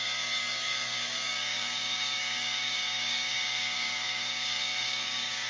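Electric beard trimmer running with a steady buzz at a constant pitch, its blades held against the upper lip to trim the moustache line.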